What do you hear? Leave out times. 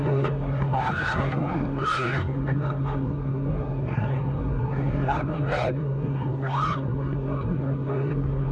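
Helicopter cabin noise in flight: a loud, steady low drone from the engine and rotor, with passengers laughing and exclaiming over it in several short bursts.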